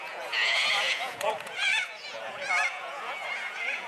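Men shouting short calls across an open rugby league field, several brief yells with a wavering pitch, over a background of voices.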